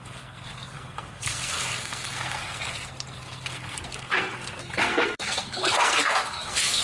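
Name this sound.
well bucket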